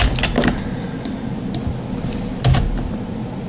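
Computer keyboard and mouse clicks: a handful of separate, unhurried clicks, the loudest just before two and a half seconds in.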